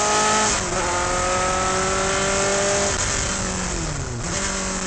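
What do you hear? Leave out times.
Dallara Formula 3 car's Alfa Romeo four-cylinder racing engine, heard onboard at speed.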